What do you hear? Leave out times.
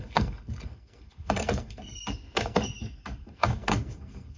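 Irregular plastic clicks and knocks from a Maruyama M-Twist string-trimmer head being twisted by hand as it winds new trimmer line in, with a few short high squeaks.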